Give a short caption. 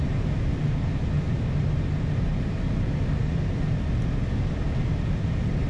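Steady, low cockpit noise of an Airbus A320 taxiing with its jet engines idling, heard inside the flight deck.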